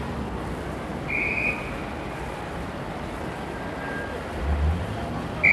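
City street traffic noise, a steady rumble, with a short high tone about a second in, a low thump about four and a half seconds in, and a brief rising squeak near the end.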